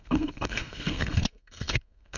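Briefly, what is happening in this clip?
Close rustling, scraping and clicking of an action camera rubbing and knocking against gloves and ski clothing.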